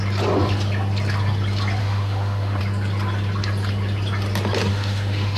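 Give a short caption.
Steady low electrical hum with scattered faint ticks and a few soft knocks.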